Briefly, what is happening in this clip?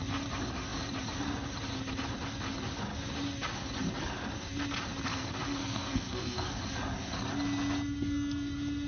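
Compressed air and water spraying from a travel trailer's outdoor shower head as the water lines are blown out with an air compressor.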